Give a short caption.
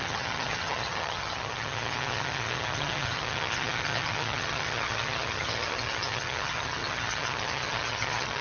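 Steady rain falling.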